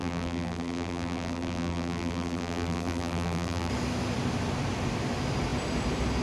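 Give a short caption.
Double-decker diesel buses running in a covered bus terminus.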